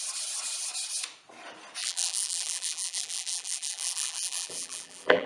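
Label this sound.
sandpaper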